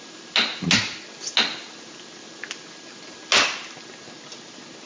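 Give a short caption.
Toggle switches on a metal prop control panel flicked by hand: a string of sharp clicks at uneven spacing, each with a short ringing tail.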